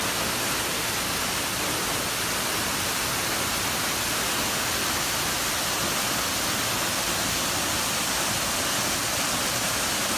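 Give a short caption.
Waterfall pouring over a rock ledge.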